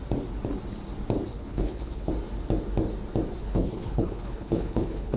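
Stylus scratching and tapping on the glass of an interactive display as a word is handwritten: a run of short strokes, about two or three a second.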